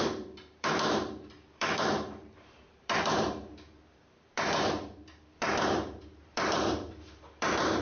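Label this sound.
hammer, drill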